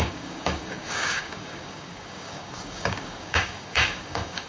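Kitchen knife slicing through a soft roll and knocking on a plastic cutting board: sharp clicks as the blade meets the board, two in the first second and a quick run of them in the last two seconds, the loudest about four seconds in, with a short soft scrape about a second in.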